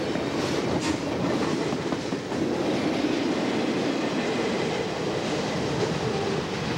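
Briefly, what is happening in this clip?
Freight train boxcars rolling past at close range: steady noise of steel wheels running on the rails, with clickety-clack over the rail joints.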